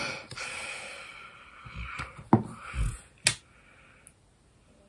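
A breathy exhale, then a few sharp clicks and knocks from small makeup items being handled, one about two and a half seconds in and another about a second later.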